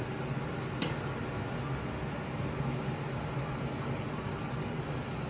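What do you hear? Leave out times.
Steady low hum and hiss of commercial kitchen equipment.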